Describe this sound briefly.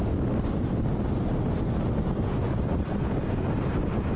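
Steady wind and road noise of a car driving at highway speed, heavy at the low end and unchanging throughout.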